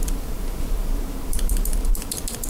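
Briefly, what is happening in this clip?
An Outemu Blue clicky mechanical keyboard switch, with a keycap on it and held in the fingers, pressed over and over.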